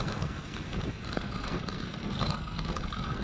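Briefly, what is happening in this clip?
Steady wind noise on a GoPro action camera's microphone, with the rumble of a bicycle in motion underneath.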